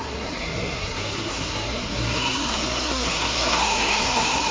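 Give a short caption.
A motor vehicle passing close by in street traffic: its running noise grows steadily louder, with a high whine over it.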